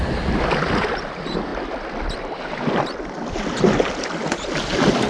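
Small waves lapping and splashing against the shore in irregular surges about once a second.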